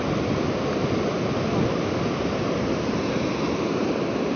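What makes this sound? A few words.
ocean surf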